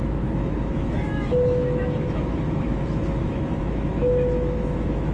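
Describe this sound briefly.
Steady cabin noise of an Airbus A320neo in flight: its CFM LEAP-1A engines and the airflow make an even rumble with a faint steady tone.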